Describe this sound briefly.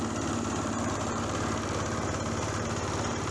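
Small stationary single-cylinder diesel engine running steadily, belt-driving an oil palm frond chopper as fronds are fed in and shredded.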